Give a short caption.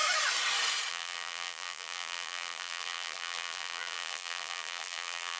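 Gas welding torch flame hissing steadily against a steel radiator pipe.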